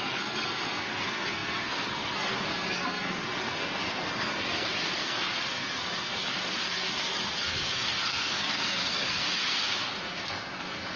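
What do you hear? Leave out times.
18.5 kW multi-roller log debarker running while a log is pushed through, its toothed rollers stripping the bark: a loud, steady rattling noise full of small knocks over a low motor hum.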